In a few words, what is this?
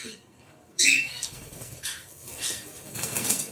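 cockatiel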